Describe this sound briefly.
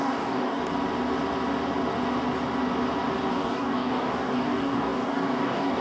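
SNCF TGV high-speed trainset standing at the platform, its onboard equipment giving a steady hum with several held tones.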